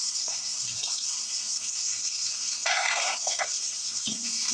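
Sliced onions sizzling in hot oil with whole spices, a steady high hiss, with a brief louder burst about three seconds in as the slotted spoon stirs them.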